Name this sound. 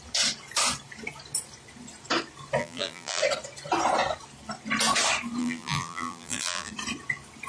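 water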